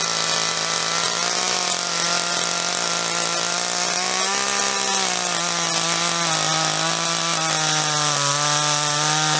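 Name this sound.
chainsaw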